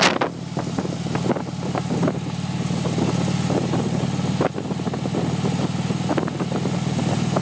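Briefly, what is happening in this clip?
Harley-Davidson Ultra Classic touring motorcycle's V-twin engine running steadily under way, heard from the saddle.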